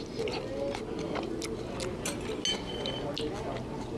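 Metal fork clinking against a ceramic bowl and plate: scattered small taps, and two sharper clinks with a short ring, about two and a half and three and a third seconds in.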